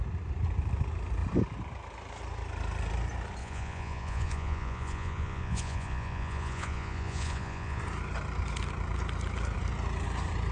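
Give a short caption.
Swaraj 960 FE tractor's three-cylinder diesel engine running steadily under load while pulling a two-bottom reversible mouldboard plough through heavy soil.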